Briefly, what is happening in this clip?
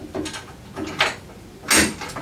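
Metal clicks and clanks of a steel WCS Tube Trap being unset by hand.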